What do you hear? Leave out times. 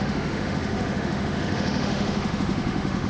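Goldoni mini tractor's engine running close up, with a rapid, even knocking beat, as the tractor pulls away slowly from a stop.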